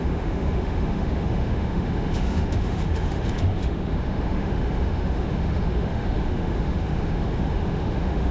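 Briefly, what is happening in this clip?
Steady flight-deck noise of a Boeing 737-800 in descent: air rushing past the cockpit with the engines' drone underneath.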